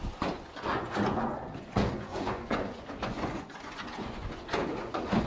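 Sheets of tin being lifted and shifted off a stack, with irregular metallic scrapes and knocks.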